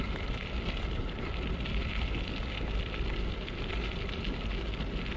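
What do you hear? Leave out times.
Bicycle tyres crunching steadily over a loose gravel path, with wind buffeting the microphone.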